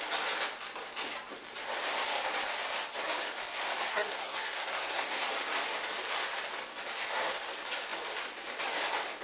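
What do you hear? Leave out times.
Latex modelling balloons squeaking and rubbing against each other as they are twisted and wrapped together by hand.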